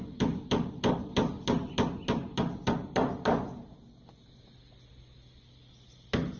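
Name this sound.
hammer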